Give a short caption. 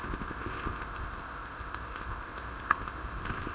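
Underwater sound picked up by a camera held just below the surface while snorkeling over a reef: an irregular low rumble of moving water with scattered faint ticks.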